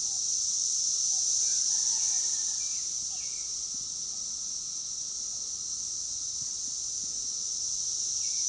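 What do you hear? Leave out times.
Chorus of Brood X periodical cicadas.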